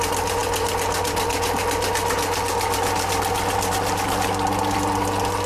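Home-built 12-volt Adams pulse motor running at full speed, driving a small boat pressure pump through a reduction gear: a steady hum with a fast, even ticking. The pump is working against pressure, and the rig is running smoothly.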